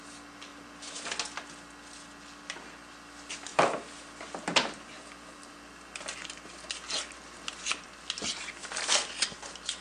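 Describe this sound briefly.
A metal spoon scraping and clinking against a metal mixing bowl and a ceramic plate in many short strokes.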